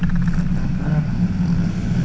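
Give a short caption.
Nissan Laurel C35 drift car's engine revving hard during a drift run.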